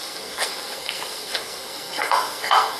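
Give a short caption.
Two kittens eating from one small bowl: scattered clicks and smacks of chewing and the bowl knocking.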